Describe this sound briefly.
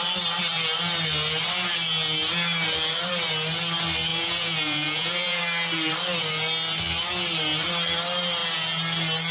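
Oscillating multi-tool with a scraper blade running continuously, a steady buzz that wavers slightly in pitch as the blade is worked back and forth under a peel-and-stick vinyl floor tile, lifting it off.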